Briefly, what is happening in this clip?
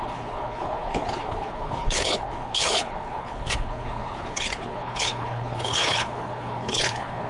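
Brick trowel scraping mortar on the bricks, a series of short scraping strokes at irregular intervals.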